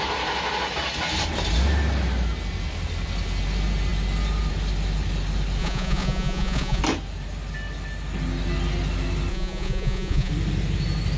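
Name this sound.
car engine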